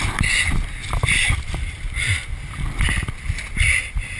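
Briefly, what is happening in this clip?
Camcorder microphone picking up irregular crackling and knocking as the camera is handled close to the ground, over a low rumble, ending in a short loud burst.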